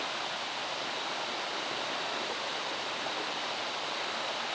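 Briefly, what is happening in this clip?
Steady rush of a mountain stream and waterfall, broken by a few abrupt cuts.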